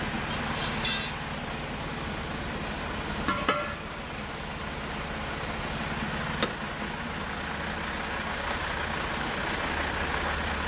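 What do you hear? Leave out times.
A heavy diesel truck engine idling steadily, with a few short, sharp metal clinks from the tire work.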